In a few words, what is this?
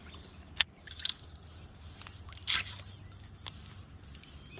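kayak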